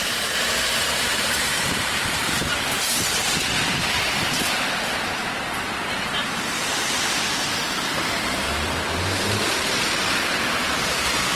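Road traffic: a line of cars pulling away and driving over a railway level crossing, engines and tyres passing close by in a steady stream, with one engine's low hum swelling about eight seconds in.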